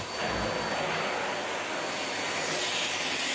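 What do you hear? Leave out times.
Canister vacuum cleaner running steadily, its floor nozzle pushed back and forth over carpet.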